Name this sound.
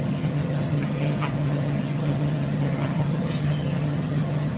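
puppy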